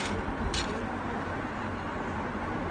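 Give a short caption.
Soldering work on a bench.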